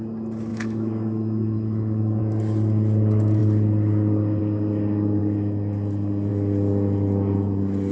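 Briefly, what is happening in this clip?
An engine running steadily, its pitch sinking slowly.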